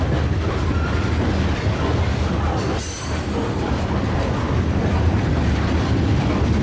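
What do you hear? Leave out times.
Freight train cars (autoracks and covered hoppers) rolling steadily past on steel wheels, a continuous rumble with the wheels clicking over the rail joints.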